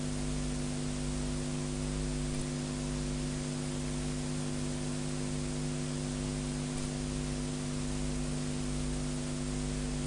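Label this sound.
mains hum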